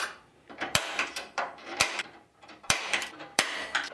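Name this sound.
ratcheting hand tool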